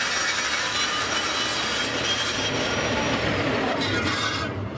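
Table saw cutting through a thin wooden drum shell as the shell is turned against the blade, parting off a ring. A high whine starts to fall about three seconds in, and the cutting sound dies away shortly before the end as the cut is finished.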